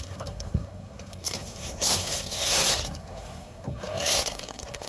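Crinkling and rustling of the protective wrapping inside a new car's cabin, in several short bursts as it is handled or pressed.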